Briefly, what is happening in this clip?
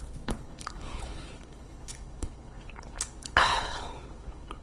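Close-miked mouth and breath sounds from a woman who has just downed a glass of beer.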